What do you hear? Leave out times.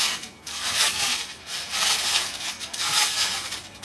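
Trampoline springs and mat rasping and creaking under two people bouncing together, a noisy stroke with each bounce.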